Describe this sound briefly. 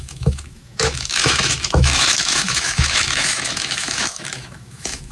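Clear plastic packaging crinkling and rustling as a bag of rhinestones is handled.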